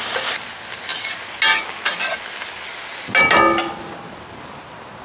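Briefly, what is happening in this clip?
Metal spatula stirring and clinking against a cast-iron skillet of chopped conch over a faint sizzle.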